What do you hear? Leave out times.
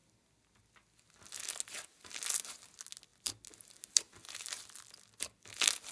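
Hands squishing, poking and stretching a thick, fluffy speckled slime, which gives off clusters of short crackles and small pops.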